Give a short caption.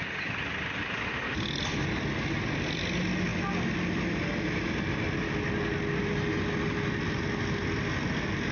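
Heavy construction machinery, excavators and other diesel plant, running steadily at a busy building site.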